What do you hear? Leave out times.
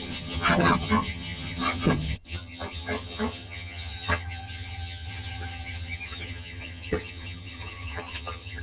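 A run of short clips.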